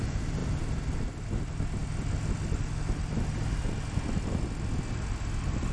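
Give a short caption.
Indian Challenger motorcycle's V-twin engine running steadily at cruising speed while riding, with a constant rush of wind noise over the microphone.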